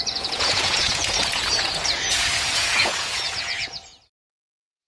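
Small birds chirping and trilling in quick high strokes over a steady outdoor hiss; the sound cuts off suddenly about four seconds in.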